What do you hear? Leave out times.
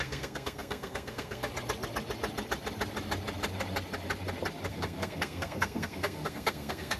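Foden steam wagon under way on the road, heard from on board: a fast, steady beat of exhaust and engine clatter over a low hum.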